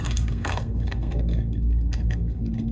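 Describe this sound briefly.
Paper banknotes and a vinyl cash envelope being handled, with rustling and crinkling of bills and plastic. Several sharp clicks come from the ring binder and its plastic pockets as it is closed.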